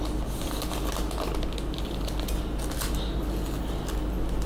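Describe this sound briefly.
Foil Yu-Gi-Oh! booster pack wrapper crinkling in the hands as it is torn open.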